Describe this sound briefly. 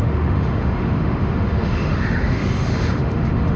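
A steady low outdoor rumble, with two short bursts of bird chirping.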